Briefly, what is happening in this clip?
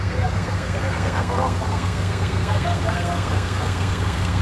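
Heavy-vehicle diesel engine idling with a steady low hum.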